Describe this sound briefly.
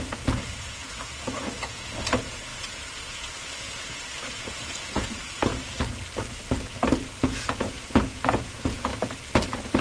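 Wooden spoon stirring a thick flour mixture in a metal pot, scraping and knocking against the pot's sides.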